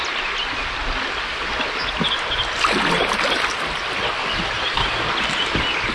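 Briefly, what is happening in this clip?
Birds singing in short repeated phrases over a steady rush of flowing river water, with a few low thumps scattered through.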